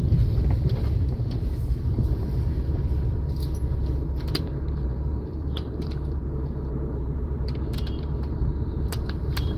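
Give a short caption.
Road noise inside a moving car on a rough, dusty road: a steady low rumble of tyres and engine.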